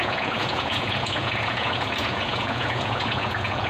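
A large pot of oily tomato-and-yogurt curry sizzling and bubbling over a flame as yogurt is poured in, with a dense run of small crackles and spits.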